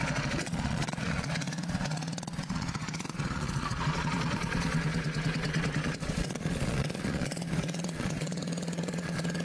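Honda GX120 single-cylinder four-stroke engine on a homemade motorized bicycle, running and revving as the bike pulls away through its CVT. The engine is running rich after an adjustable main jet was fitted.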